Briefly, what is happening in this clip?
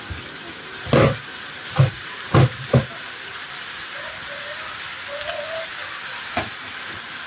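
Instant noodles frying in a frying pan with a faint steady sizzle.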